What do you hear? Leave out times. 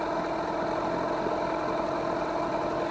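Rebuilt Yamaha 15 hp outboard engine idling steadily with its cowl off. After a restart it settles straight back to the same idle speed, which the owner takes as the idle mixture running in its sweet spot.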